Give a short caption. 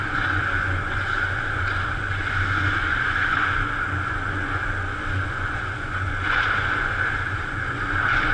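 Indoor ice-rink ambience: a steady hum and hiss from the arena.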